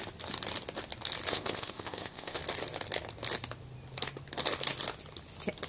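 A crinkly plastic snack-chip bag being handled and crumpled, with irregular clusters of sharp crackles.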